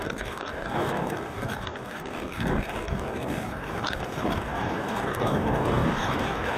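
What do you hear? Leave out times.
Wind buffeting the microphone and tyre and road rumble from a moving bicycle, with occasional short knocks and rattles from bumps in the road.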